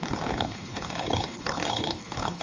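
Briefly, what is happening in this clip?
Electric hand mixer running, its wire beaters mixing flour into thick cake batter and clicking against a glass bowl.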